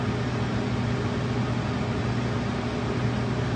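John Deere 70 Series combine's engine running at low idle, a steady even hum heard inside the closed cab.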